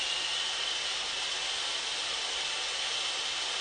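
Circular saw in a Triton Workcentre running steadily, an even hiss with no sharp cutting whine.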